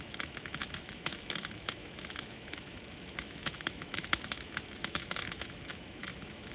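Wood campfire crackling, with many irregular sharp snaps over a steady low hiss of the flames. The crackle comes from very well seasoned firewood.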